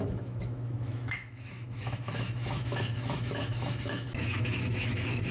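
A truing stone scrubbed back and forth over a wet clay whetstone to flatten its face, a gritty rasping at about three strokes a second that begins about two seconds in.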